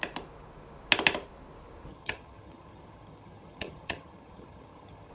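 Computer mouse clicking: a few sharp clicks, mostly in quick pairs like double-clicks, with a louder cluster about a second in and a last pair about four seconds in.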